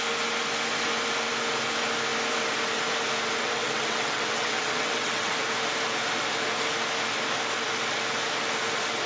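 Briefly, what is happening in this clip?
2010 Toyota Camry's 2GR-FE 3.5-litre V6 at 161,500 miles, idling steadily while it warms up after a cold start.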